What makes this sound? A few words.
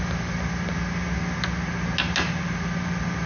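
wrench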